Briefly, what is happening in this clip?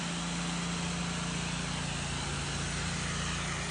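Carpet-cleaning extraction wand being drawn over carpet under strong vacuum suction, a steady hissing rush of air over a low hum from the extractor.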